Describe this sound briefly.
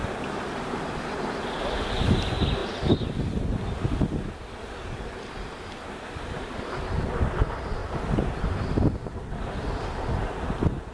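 Wind buffeting the camera microphone in gusts.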